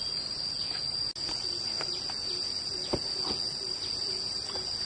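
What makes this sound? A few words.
insects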